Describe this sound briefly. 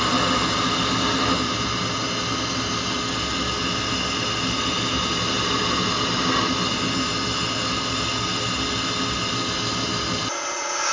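Sandblasting gun in a blast cabinet hissing steadily as abrasive strips the paint off a vintage pressed-steel Tonka toy part.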